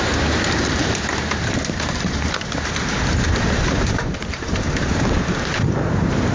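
Heavy rain pelting down on hard surfaces, with many sharp ticks of drops striking and a low rumble underneath.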